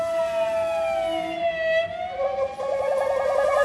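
Shakuhachi and string trio playing a slow passage: one note is held steady while another slides down in pitch over about two seconds to meet it, then slides back up. About halfway through, a fast warbling trill starts and grows louder.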